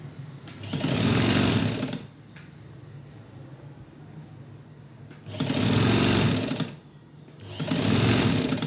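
Electric-motor-driven domestic sewing machine stitching a seam through cotton fabric, run in three short bursts of a second or so each, stopping in between.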